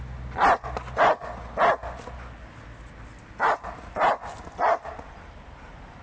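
Rottweiler barking upward at a cat in a tree: three quick barks, a pause of about a second and a half, then three more.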